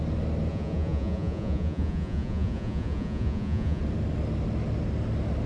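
Small twin-engine propeller plane's engines and propellers droning steadily, heard from inside the passenger cabin.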